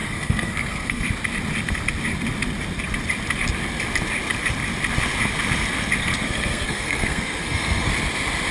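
Steady wind rumble on the microphone over the wash of small surf waves running up the beach.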